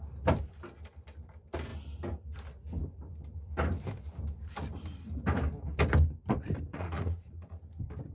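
Knocks and thumps on a wooden boat deck: bare footsteps and gear being moved about, several sharp knocks scattered through, over a steady low hum.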